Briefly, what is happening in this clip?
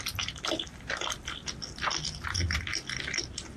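Close-miked chewing of braised pork leg and leafy greens: a dense run of irregular mouth clicks and smacks with some crunching.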